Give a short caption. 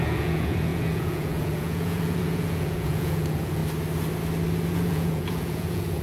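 A steady low motor hum, like an engine running.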